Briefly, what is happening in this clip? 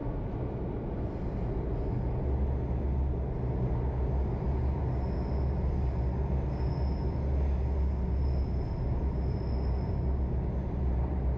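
Singapore MRT Circle Line train running through a tunnel, heard from inside the carriage: a steady, loud low rumble.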